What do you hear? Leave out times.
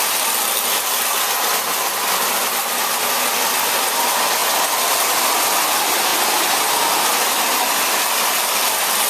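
Several toy electric trains running around loops of metal track, a steady whir and rumble of their motors and wheels on the rails.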